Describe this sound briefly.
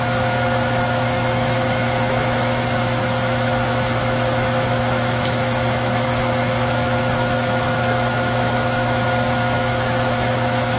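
Steady electrical hum with several fixed tones from a running Sony Vaio PCV-LX1 desktop computer while it boots.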